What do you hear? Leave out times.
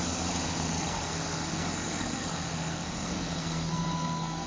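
A train moving through a railway station.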